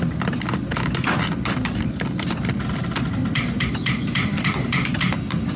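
A paintbrush being rinsed in a water cup: faint, irregular light clicks and taps of the brush against the container, over a low steady room hum.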